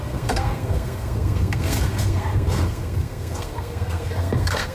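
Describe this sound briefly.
Clinks and taps of long chopsticks and a wire-mesh strainer against metal pots and plastic bowls at a noodle stall, a dozen or so sharp strikes scattered through. Under them run a low steady rumble and background voices.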